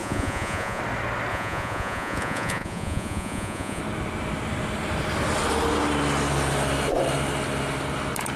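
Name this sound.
jet airliner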